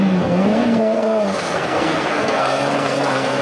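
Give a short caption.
Rally car engines at speed on a gravel stage.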